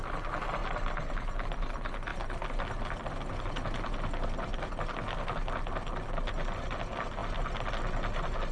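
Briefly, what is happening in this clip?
Handmade popsicle-stick model drive running on 12 V DC: hand-wound coil electric motors turning wooden-and-plastic reduction gears, flywheels and a propeller, making a steady, rapid mechanical clatter with a low hum underneath.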